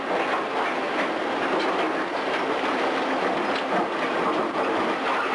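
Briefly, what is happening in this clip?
Liebherr crawler excavator working a pile of demolition rubble: a steady engine drone under continuous clattering and knocking of broken masonry and debris as the bucket digs and drags through it.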